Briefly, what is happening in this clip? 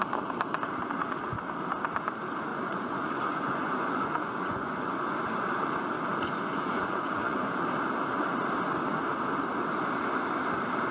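Steady rush of whitewater from a river rapid's standing wave, a loud even roar of churning water.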